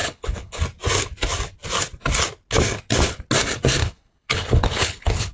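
Plastic spoon stirring and scraping a bath salt mix of pink and white salt grains in a plastic bowl: a gritty scrape about three times a second, with a short pause about four seconds in.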